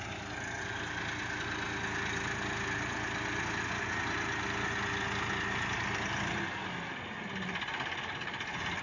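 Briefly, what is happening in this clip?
Massey Ferguson 241 tractor's three-cylinder diesel engine running steadily while it pulls a tine cultivator through the soil between sugarcane rows.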